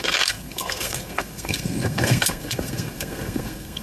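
Handling noises from a plastic soft-drink bottle: a short rustle near the start, then a handful of sharp light clicks spread through the next few seconds.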